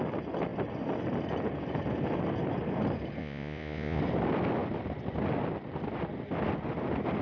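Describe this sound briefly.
Wind rushing over the microphone of a moving motorcycle, mixed with its engine and road noise.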